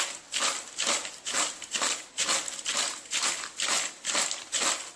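French fries being shaken in a red plastic container to coat them with spice powder: a rhythmic rattling swish of fries against the plastic, about two shakes a second.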